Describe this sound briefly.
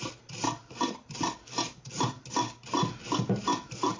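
Small wire brush scraping the commutator of an old Klaxon horn's electric motor as the armature is turned by hand, cleaning the commutator so the motor will run.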